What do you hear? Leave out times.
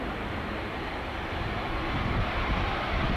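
Boeing 787-10 airliner approaching to land, its jet engines running with a steady hiss and rumble that slowly grows louder as it nears.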